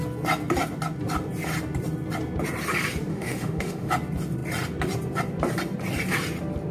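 Wooden spatula scraping and stirring a dry, crumbly besan-and-spice mix around a nonstick pan while it roasts, making a rapid, irregular series of rasping strokes.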